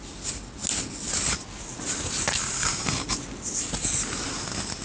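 A comb drawn through short hair and over the scalp close to the microphone: a soft, scratchy rasp with a few sharper scrapes, the loudest about a second in.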